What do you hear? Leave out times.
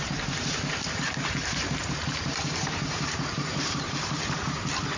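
A small engine idling steadily, a fast even throb, with a few faint clicks over it.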